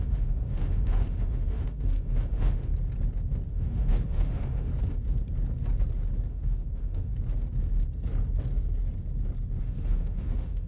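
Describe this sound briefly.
Steady low rumble of a car driving on a snow-covered road, heard from inside the cabin, with frequent small crackles throughout.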